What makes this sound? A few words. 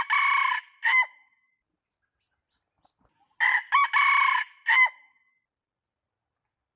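junglefowl rooster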